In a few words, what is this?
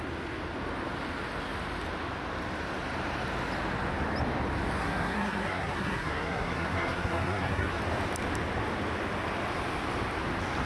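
traffic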